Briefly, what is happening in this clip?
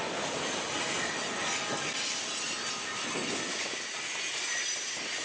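Freight train cars rolling past: a steady rumble of steel wheels on rail, with thin high-pitched wheel squeal and occasional knocks.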